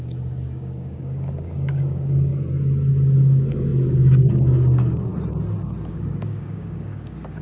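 Domestic cat purring close to the microphone: a steady low rumble that swells to its loudest around the middle and then eases off.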